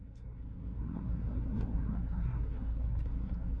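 Low rumble of a car's engine running, heard inside the cabin, growing louder over the first second or so and then holding steady, with faint voices under it.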